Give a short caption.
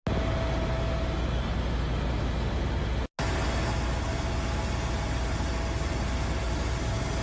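Loud, steady helicopter cabin noise.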